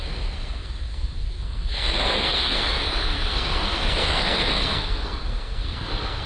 Jinning Township, Kinmen County - sound of the waves
sound of the waves
金門縣 (Kinmen), 福建省, Mainland - Taiwan Border